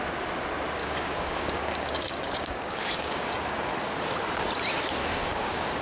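Steady rushing of river water with wind rumbling on the microphone, and a few soft knocks and splashes about one and a half to two and a half seconds in as a trout is handled in a landing net in the water.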